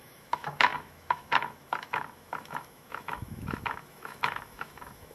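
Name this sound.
knife chopping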